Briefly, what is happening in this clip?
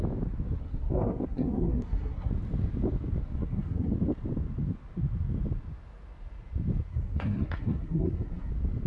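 Low, uneven rumble of wind buffeting a body-worn action camera's microphone.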